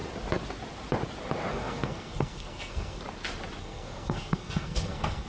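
Scattered light clicks and knocks, irregular and a few a second: crockery and a stainless-steel milk jug shifting and clinking on a breakfast tray as it is carried.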